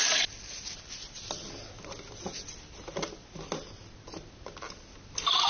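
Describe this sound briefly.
Small battery motors in toy kitchen appliances running in short spells. A toy blender whirs briefly.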